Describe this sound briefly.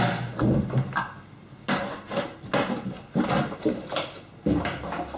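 A plastic Tefal electric kettle being handled: irregular knocks and clicks of plastic against the worktop and power base, with a few short scraping sounds.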